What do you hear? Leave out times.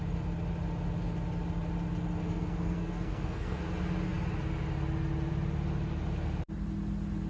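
Old Chevy C10 pickup cruising at highway speed, heard from inside the cab: a steady engine drone over road and wind noise.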